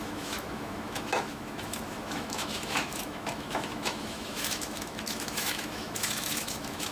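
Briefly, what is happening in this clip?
Cardboard box, paper inserts and plastic wrapping being handled.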